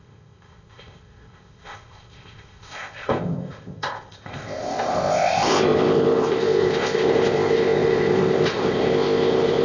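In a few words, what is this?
bandsaw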